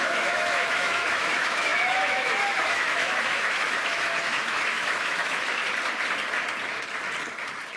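Studio audience applauding, dying down near the end.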